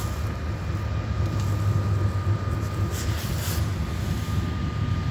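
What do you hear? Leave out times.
Steady low rumble of a Metra Rock Island commuter train heard from inside the passenger coach, with a faint steady high tone and scattered sharp clicks from the track.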